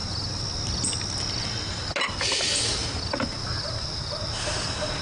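Subway car ambience: a steady high-pitched whine, a sharp clunk about two seconds in followed by a short rush of noise, and a few lighter clicks after it.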